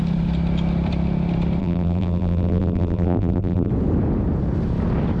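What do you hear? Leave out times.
Motorcycle engine running at a steady cruise with wind and road noise, heard from the rider's own bike.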